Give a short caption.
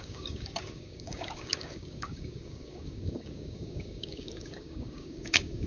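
Water splashing and trickling around a kayak.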